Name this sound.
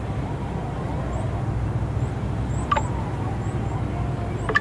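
ambience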